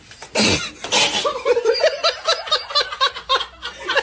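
A person laughing, a long run of short, rhythmic laughs. It is preceded by a brief falling swoosh under half a second in.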